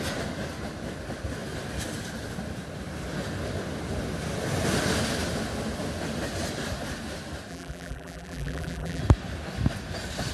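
CSX mixed freight train's cars rolling past close by: a steady rumble of steel wheels on the rails, with two sharp knocks near the end.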